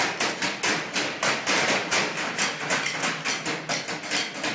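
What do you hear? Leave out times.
A percussion ensemble drumming with sticks on galvanized metal trash cans: a fast, continuous rhythm of sharp metallic strikes.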